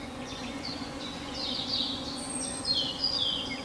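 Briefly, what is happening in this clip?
Several songbirds singing and calling over one another in woodland.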